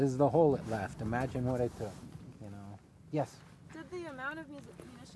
FWS Agent Alan Anderson explains the explosion which created this 50 foot crater in this landscape of munitions bunkers at the former Savanna Army Depot, which is slowly being decontaminated and turned into a wildlife refuge. University of Iowa graduate art students ans Sarah Kanouse in attendance with yours truly.